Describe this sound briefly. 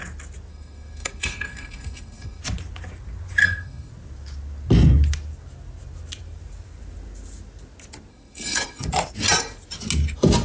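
Hand woodworking on a wooden hammer-handle blank.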